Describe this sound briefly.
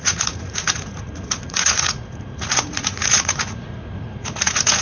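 Weilong GTS2 3x3 speedcube turned rapidly in a speedsolve.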